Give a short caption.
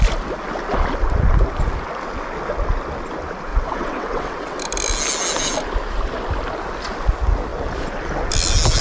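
Shallow river current rushing steadily over gravel, with wind buffeting the microphone in low rumbles.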